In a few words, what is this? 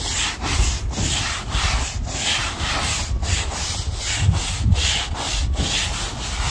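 scrub brush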